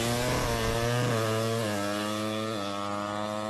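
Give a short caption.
Suzuki Satria FU drag bike's four-stroke engine, tuned to 200cc, held at high revs with rapid bouncing.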